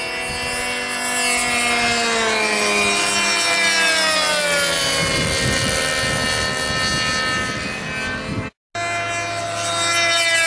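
Engines of several radio-controlled model airplanes flying past, their pitches sliding down together as they go by. The sound cuts out briefly about eight and a half seconds in, then the engines come back at a steadier pitch.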